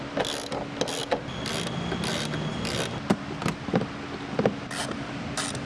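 Socket ratchet wrench undoing fairing bolts on a scooter, clicking in short runs about every half second, with a few sharp clicks of screws and fasteners between them.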